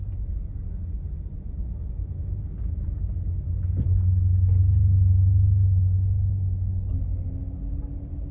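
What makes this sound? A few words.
car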